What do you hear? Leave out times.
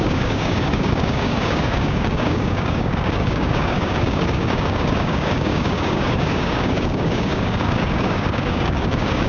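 Wind rushing over an SJ4000 action camera's microphone on a moving motorcycle, with the engine running underneath.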